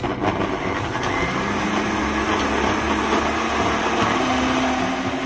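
ProBlend 5 countertop blender running, chopping pandan leaves in water into a pulp. A steady motor whine over a churning whir, rising slightly in pitch about two-thirds through and dipping near the end.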